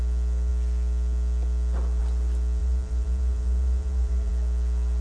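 Steady electrical mains hum with a ladder of higher overtones, unchanging throughout. A faint, brief sound rises through it about two seconds in.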